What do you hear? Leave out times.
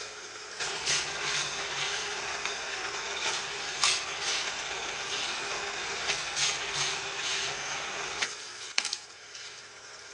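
Hot Wheels Super-Charger booster's motor whirring steadily while a die-cast Redline Lola GT70 laps the plastic track, with sharp, irregular clacks and rattles as the car is shot through the spinning booster wheels and runs over the track.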